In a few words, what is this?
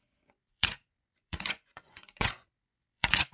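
wooden sticks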